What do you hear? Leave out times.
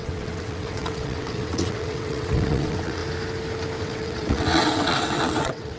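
Motorhome habitation door's push-button handle clicking as the door is released.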